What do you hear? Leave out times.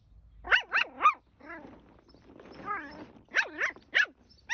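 Nine-week-old Bolonka puppies barking and yapping at play, short high yaps coming in quick runs of two or three, with quieter gaps between.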